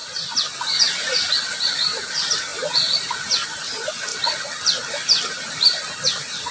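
Small birds chirping: many short, high, falling notes, several a second and overlapping, over a faint rush of running water.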